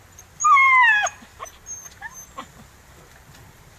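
Dog whining: one loud whine about half a second in, falling in pitch, then a few short, fainter whimpers.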